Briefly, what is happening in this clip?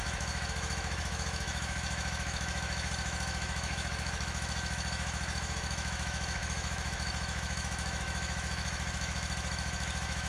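Riding lawn mower's engine idling steadily, with a constant low drone and a thin steady whine over it.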